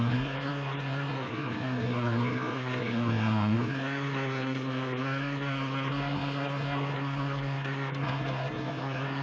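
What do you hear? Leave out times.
New Holland LS65 Turbo skid steer's turbo diesel engine running.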